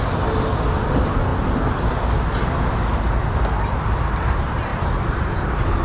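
Steady outdoor background noise: a continuous low rumble with an even hiss above it, and faint voices of people nearby.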